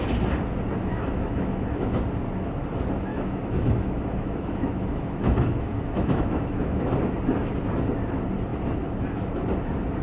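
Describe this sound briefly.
Wakasa Railway diesel railcar running along the line, heard from inside the car: a steady engine drone with irregular clicks of the wheels over rail joints.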